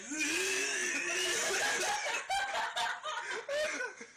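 Loud laughing: one long laugh, then several short ones.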